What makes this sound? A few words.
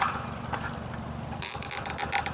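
zip tie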